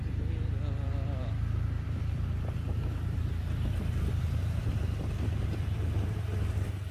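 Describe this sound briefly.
Motorcycle being ridden along a street: a steady low rumble of engine and wind on the microphone.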